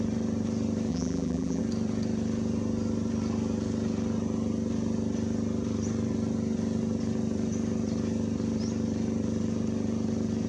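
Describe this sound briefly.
A steady engine-like drone holding several fixed pitches.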